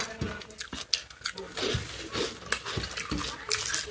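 Close-up eating sounds: soft, irregular wet clicks of chewing, and fingers squishing and mixing rice with curry on a plate.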